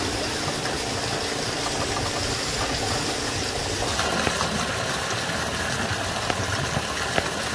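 Pesticide spray hissing from a hose-fed spray wand over orange trees, against a steady motor hum. The spray sound brightens about halfway through, with a few faint clicks near the end.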